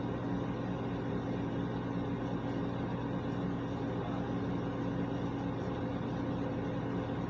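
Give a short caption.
Steady hum of a bathroom exhaust fan.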